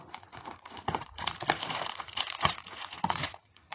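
Cardboard advent-calendar door being pressed and torn open and a small plastic bag of LEGO pieces crinkling as it is pulled from the compartment: a rapid, irregular run of crackles and rustles that dies away near the end.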